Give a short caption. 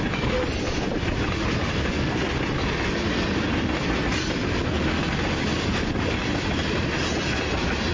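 Freight train tank cars and covered hopper cars rolling past: steady wheel-on-rail noise with the clickety-clack of wheels over rail joints.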